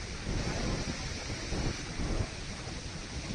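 Floodwater churning through rapids in a swollen river: a steady rushing noise with an uneven low rumble beneath it.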